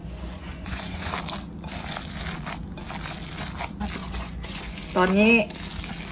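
A hand in a disposable plastic glove mixing and kneading raw gyoza filling of pork mince and chopped cabbage in a glass bowl: soft, irregular squishing of the wet mince and rustling of the plastic glove.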